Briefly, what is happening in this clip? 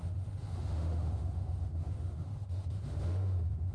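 Square-body Chevrolet pickup's engine running as the truck pulls up onto a wooden flatbed trailer.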